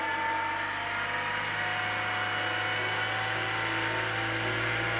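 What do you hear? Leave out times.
Turnigy G-46 brushless outrunner motor driving a propeller on a thrust stand.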